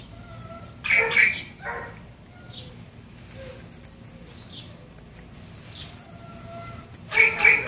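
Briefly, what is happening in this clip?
Short pitched animal calls.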